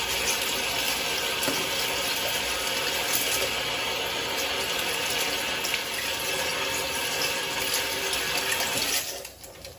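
Kitchen tap water running steadily, starting just after the beginning and cutting off near the end.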